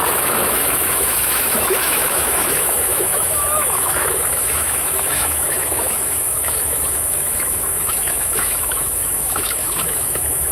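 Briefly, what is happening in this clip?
Steady rush of river water around a raft, with faint voices now and then.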